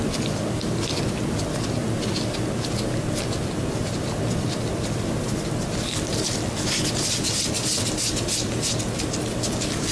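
Hands in disposable gloves pressing and rolling a small ball of cookie dough between fingers and palms: soft scattered ticks of glove and dough, becoming a quick run of crackly rustling from about six seconds in, over a faint low hum.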